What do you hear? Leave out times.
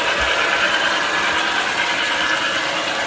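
Garden-scale electric model train running on its outdoor track.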